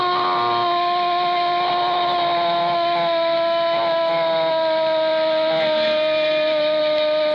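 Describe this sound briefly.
A Spanish-language radio football commentator's long drawn-out goal cry.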